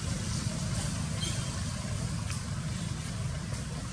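A steady low rumble under an even hiss, like an engine running nearby.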